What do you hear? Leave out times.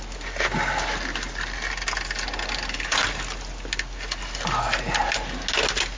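Irregular sharp clicks and clinks of hand tools and fittings being worked on a truck's underside.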